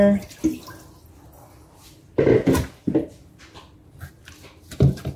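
Water poured from a container into the steel inner pot of an electric pressure cooker, splashing and dripping. This is followed by scattered clicks, scrapes and rubs as hands and a fork work seasoning into raw chicken in a ceramic bowl.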